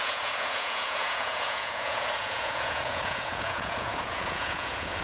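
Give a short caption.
Airbus A330 twin jet engines at takeoff power on the takeoff roll.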